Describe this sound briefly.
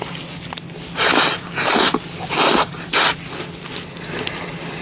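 Close-up eating of fried chicken: several sharp bites and crunches.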